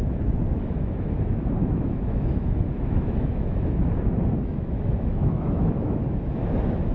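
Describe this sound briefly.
Loud, steady wind rushing over the microphone of a camera worn by a paraglider pilot in flight.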